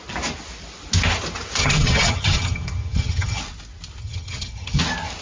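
Irregular footsteps, knocks and thumps on old wooden floorboards, louder about a second in and again near the end.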